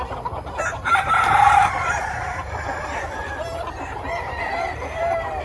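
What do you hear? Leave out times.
A large flock of chickens clucking and calling continuously, with roosters crowing over it several times.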